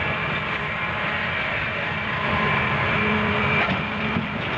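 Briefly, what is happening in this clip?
Hitachi 310 tracked excavator working under load, its diesel engine and hydraulics running with a steady high whine, as it digs rock and dumps it into a dump truck's steel bed with irregular clattering knocks.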